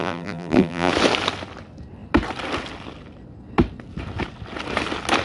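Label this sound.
digging tool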